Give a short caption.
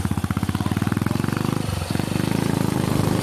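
Motorcycle engine running under way, with fast, even pulsing.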